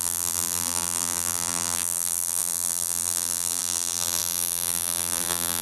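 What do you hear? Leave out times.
Miniature replica Bulleid Merchant Navy Pacific steam locomotive passing, with steam hissing loudly around its cylinders and chimney.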